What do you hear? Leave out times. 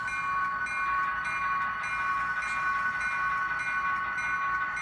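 Model diesel locomotive's onboard sound.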